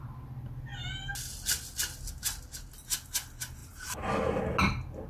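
A cat meows once, briefly. Then a shaker of sesame seeds is shaken over noodle bowls in about nine quick, crisp rattles, followed by a short rustle and one sharp click, the loudest sound.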